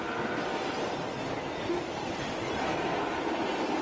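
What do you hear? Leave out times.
Canadian National freight train passing at speed.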